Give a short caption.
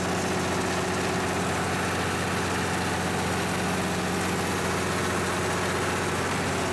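Cummins 6CT8.3 inline six-cylinder diesel engine of a Cummins Onan 125 kW standby generator set running steadily at constant speed, with a deep even engine note and the hiss of its cooling fan and exhaust.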